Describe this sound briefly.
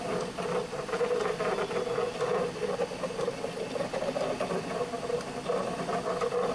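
Homemade linkage-arm drawing machine at work: its drive motors give a wavering whine under a fast, irregular patter of small clicks and scratches as the pen arm moves over the paper.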